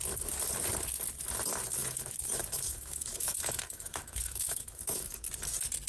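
Costume jewellery being handled and sorted: small metal and glass pieces clicking and clinking against each other at irregular moments, with crinkling of the plastic bags they came in.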